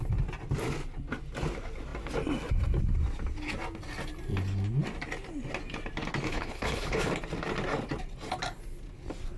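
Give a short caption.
Cardboard packaging rustling and scraping as a black steel wire dish rack (IKEA HULTARP) is pulled out of its box, with irregular light clinks and knocks of the wire rack.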